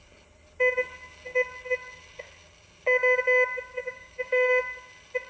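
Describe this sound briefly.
Thracian Manual Ground 18 kHz metal detector giving its audio target signal, a steady mid-pitched buzzing tone, as the search coil is swept over small gold nuggets.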